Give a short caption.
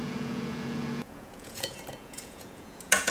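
Kitchen clinks and knocks of dishware and utensils.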